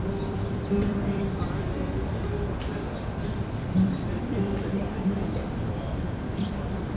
Pedestrian Mall, Iowa City
acoustic, guitar, talking, birds, birdsong
IA, USA, 18 July, ~22:00